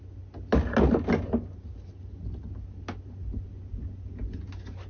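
Metal portafilter being fitted and twisted into the group head of a Sincreative espresso machine: a cluster of metal clunks and scrapes about half a second in, then a single sharp click a couple of seconds later and a few faint clicks near the end.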